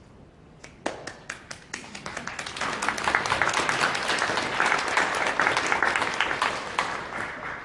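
Audience applause: a few scattered claps about half a second in, swelling into full clapping that dies away near the end.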